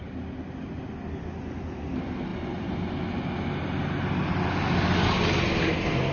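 Heavy goods truck passing close by: its diesel engine running and tyre noise growing louder, peaking about four and a half seconds in, then starting to fade.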